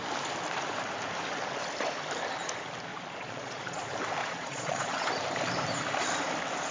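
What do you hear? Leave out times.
Steady rush of shallow river current flowing and rippling.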